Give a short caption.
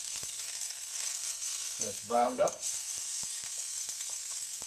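Ginger and garlic dropped into smoking-hot oil in a wok.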